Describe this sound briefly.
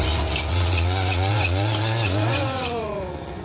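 Small two-stroke engine of a gas-powered one-man earth auger running at high speed as the bit bores into soil, its pitch wavering under load.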